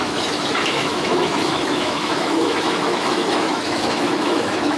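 Condensate water pouring steadily from the corner of a plastic drip tray through a plastic funnel into a plastic jerrycan, a continuous splashing stream.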